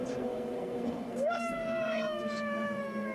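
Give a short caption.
Steady road noise inside a moving car.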